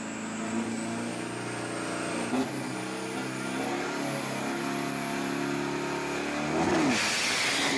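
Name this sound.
truck engine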